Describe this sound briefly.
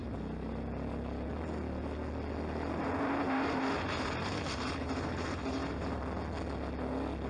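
Demolition derby car's engine heard from inside the stripped cabin, running and revving up and down again and again. Several sharp bangs of impacts come through.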